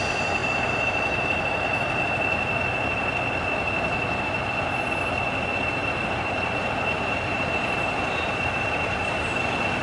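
Class 40 diesel locomotive 40106's English Electric 16-cylinder engine running, with the type's turbocharger whistle: one steady high-pitched whistle over a steady engine noise.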